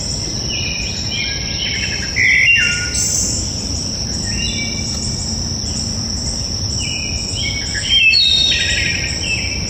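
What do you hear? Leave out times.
Woodland ambience: an insect's steady high-pitched buzz runs throughout.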